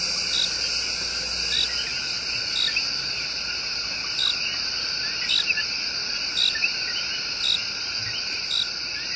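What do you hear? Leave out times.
Dense chorus of Puerto Rican coqui frogs and insects.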